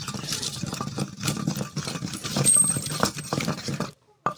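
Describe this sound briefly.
Wooden pestle grinding a wet mixture in a clay mortar: quick rubbing and knocking strokes against the clay.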